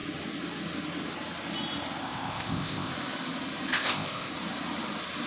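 Mini excavator's diesel engine running steadily under load as the machine levers itself onto a flatbed truck. A brief sharp noise, the loudest moment, cuts in about three and a half seconds in.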